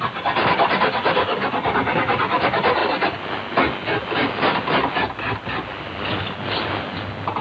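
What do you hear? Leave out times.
Fresh ginger being grated on a grater, a steady run of quick scraping strokes, heard over a shortwave AM broadcast with its narrow, noisy sound.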